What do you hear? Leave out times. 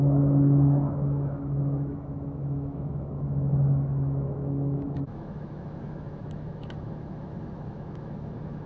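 Propeller engines of a low-flying fixed-wing firefighting plane drone with a strong pitched tone, swelling and fading as it passes.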